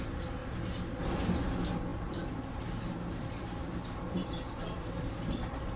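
Automated people mover train running along its elevated guideway, heard from inside the car: a steady rumble of the car in motion with scattered light ticks and rattles.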